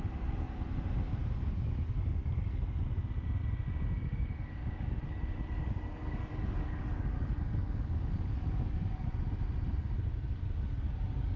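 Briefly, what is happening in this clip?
KTM 790 Adventure's parallel-twin engine running on the move, its pitch rising and falling with the throttle, over a steady low rumble.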